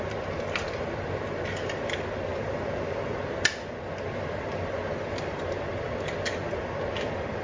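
Slices of sucuk frying in oil in a nonstick pan, a steady sizzle, as eggs are cracked and dropped in, with scattered sharp taps and pops; the sharpest crack comes about three and a half seconds in.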